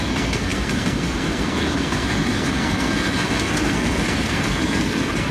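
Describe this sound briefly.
Freight train cars rolling past steadily: centerbeam flatcars and tank cars, their steel wheels running on the rails with a continuous rumble.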